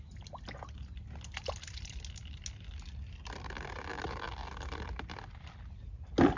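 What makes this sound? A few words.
water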